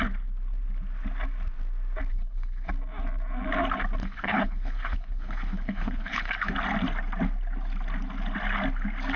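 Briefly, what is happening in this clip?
Water rushing and splashing around a surfboard-mounted GoPro Hero 3, heard through its sealed waterproof housing, with frequent sharp splashes and knocks of water hitting the case over a steady low rumble.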